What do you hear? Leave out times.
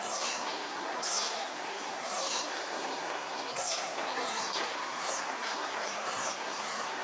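Steady hiss of distant city traffic, with many short, high, falling chirps scattered throughout.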